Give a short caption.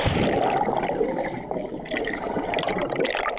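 Water bubbling and gurgling with many irregular pops and small splashes.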